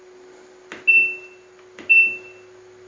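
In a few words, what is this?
washer control panel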